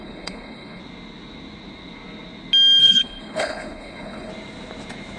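A shot timer's start beep: one loud, steady, high beep lasting about half a second, a little over halfway through, followed a moment later by a short knock.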